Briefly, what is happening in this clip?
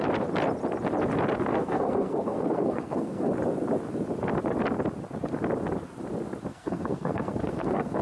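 Wind buffeting the microphone in gusts.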